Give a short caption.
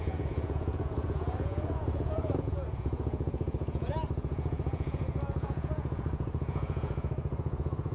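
Motorcycle engine idling close by with an even, steady beat, and faint voices in the background.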